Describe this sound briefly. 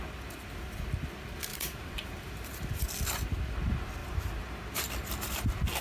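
A stack of bare printed circuit boards handled by hand: the boards click and scrape against one another as they are shifted and fanned out, giving irregular sharp clicks and brief brushing sounds.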